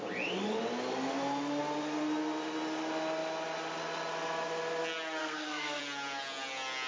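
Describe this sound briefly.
Delta 12-inch portable thickness planer switched on.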